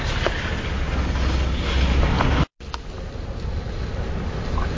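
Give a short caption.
Strong wind of about 30 knots buffeting a travel trailer, heard from inside as a low rumble under a steady hiss, with a few faint ticks.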